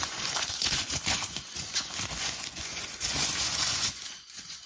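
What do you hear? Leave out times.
Thin white protective wrapping crinkling and rustling as it is pulled off a small drone by hand.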